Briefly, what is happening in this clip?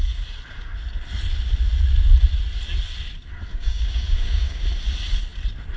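Skis scraping and hissing over packed snow, with wind buffeting the camera microphone.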